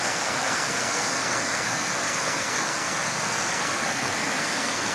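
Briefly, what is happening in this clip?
Fast-flowing canal water rushing and churning along a concrete bank, a steady rushing noise with no change in level.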